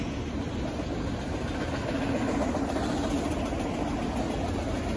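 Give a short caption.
A freight train of autorack cars rolling past close by.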